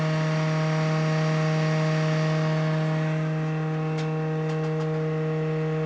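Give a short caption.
IDE DVD drive spinning a disc at high speed while it is read, a loud steady drone with a whine like a fire siren, made noisier by the cheap, flimsy case.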